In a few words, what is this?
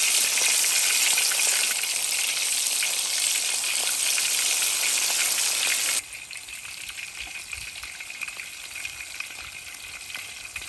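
frying fish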